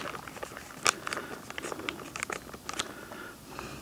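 Thin plastic food packet crinkling and crackling as it is handled and opened, a quick run of sharp crackles for about three seconds that then thins out as its diced contents are tipped into the pot.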